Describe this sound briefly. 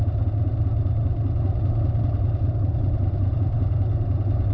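Harley-Davidson motorcycle's V-twin engine running steadily as the bike rides along at an even speed, a loud, constant low drone.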